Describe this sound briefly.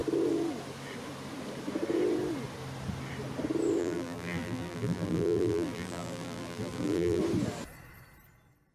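Feral pigeons cooing.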